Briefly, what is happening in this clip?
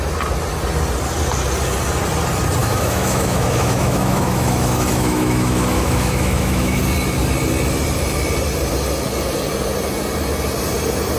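Steady low rumble of road traffic.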